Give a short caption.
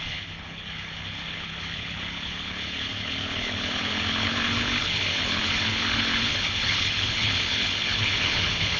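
2008 Yamaha YZ450F's single-cylinder four-stroke engine running under way, its pitch rising several times as it accelerates.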